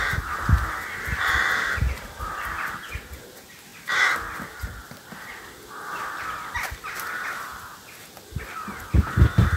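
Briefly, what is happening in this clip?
A flock of crows cawing again and again, many calls overlapping, as they gather to roost.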